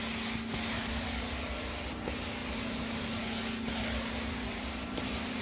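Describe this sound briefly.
Hot-water extraction carpet cleaner working carpet through its wand.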